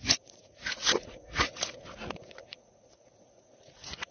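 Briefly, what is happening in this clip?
Thick glossy slime handled in a glass bowl.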